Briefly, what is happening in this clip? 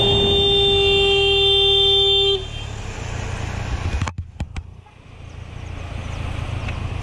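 Sport motorcycle engine accelerating up through the gears under heavy wind noise.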